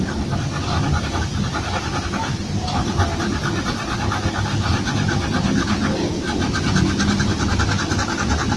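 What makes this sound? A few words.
pencil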